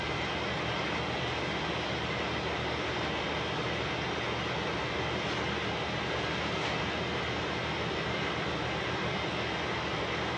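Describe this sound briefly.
Steady machine noise: a constant hum with an even hiss over it, unchanging in level throughout.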